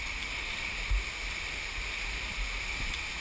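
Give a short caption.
A rappeller working down a rock face.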